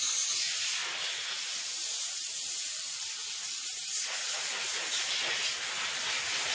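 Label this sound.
spray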